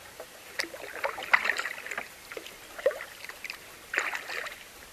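Kayak paddle working in calm water: a few irregular splashes and drips as the blades dip and lift.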